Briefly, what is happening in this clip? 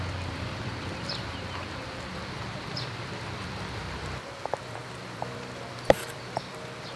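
Steady rain falling on a thatched roof and yard.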